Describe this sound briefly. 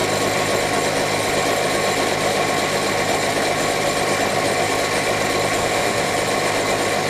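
Wood lathe running with a pen blank spinning on its mandrel while a hand-held, free-spinning rotary sanding pad is pressed against the wood: a steady motor hum under a loud, even sanding hiss. It starts abruptly just after the opening and holds unchanged.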